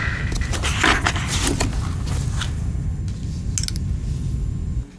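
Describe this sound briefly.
A few soft rustles and sharp clicks of a paper folder being handled in a quiet room, one click louder than the rest.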